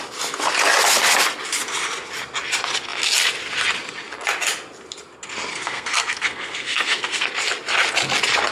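Tea-dyed paper being torn by hand along its edge in short rips and rustles, with a brief pause about halfway through.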